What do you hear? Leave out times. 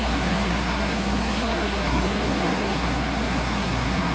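Dredger's generator set running steadily: a constant engine drone with a steady low hum.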